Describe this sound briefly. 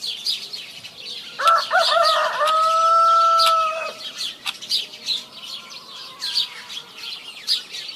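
Small birds chirping repeatedly.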